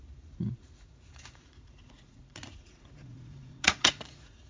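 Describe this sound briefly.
Hands handling an open steelbook case with clear plastic disc trays and discs.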